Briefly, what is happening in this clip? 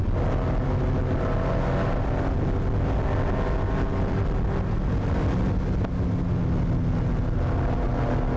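Air-cooled flat-six engine of a 1980 Porsche 911 SC, heard loud from inside the cabin while racing, held at high, fairly steady revs.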